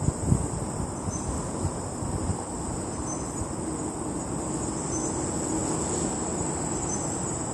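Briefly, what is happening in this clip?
Insects singing in a steady high buzz.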